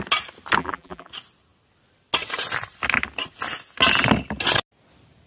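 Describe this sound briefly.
A rake scraping through dirt and small stones, dragging fill back into a post hole in several strokes with short pauses, the stones clinking and rattling.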